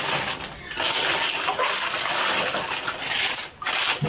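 Hands working frozen chicken legs in a plastic tub of water: irregular splashing, clacking and rustling.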